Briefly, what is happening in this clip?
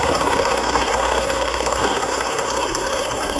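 G-scale model class 08 diesel shunting locomotives running along garden railway track, one towing the other, with a steady mechanical running sound.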